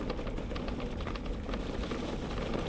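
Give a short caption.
Wind buffeting the microphone over the rumble of a mountain bike riding a rough trail. It is loud and steady.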